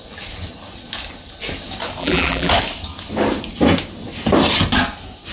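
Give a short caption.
Metal cookware clattering and knocking: a lid coming off a boiling pot, and a wire skimmer scooping boiled greens out of the pot into a metal basin. Sharp knocks are scattered throughout.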